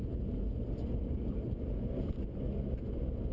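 Rally car engine running hard at speed, with steady tyre and road noise, heard from inside the cabin.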